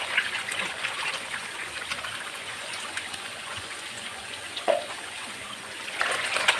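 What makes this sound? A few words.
fish splashing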